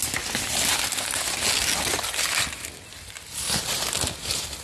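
Dry leaf litter crackling and rustling as it is disturbed by hand and a small digging tool around wild mushrooms. The crackles are dense for about three seconds, then thin out.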